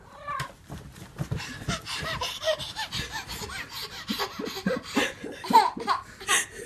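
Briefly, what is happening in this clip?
A baby laughs in short, repeated bursts. There are two bouts with a brief lull between them.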